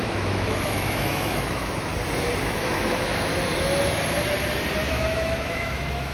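Street traffic: city buses and cars running on the road close by, a steady low rumble with a whine rising in pitch through the middle as a vehicle speeds up.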